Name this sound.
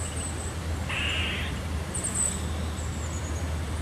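squirrel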